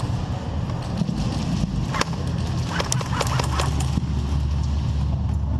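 Steady low rumble of a body-worn camera on a moving airsoft player, with a few sharp snaps of airsoft gunfire a little over one and a half seconds in and again around two and a half to three and a half seconds in.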